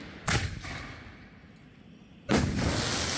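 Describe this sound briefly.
7-inch canister firework shells launching and bursting overhead.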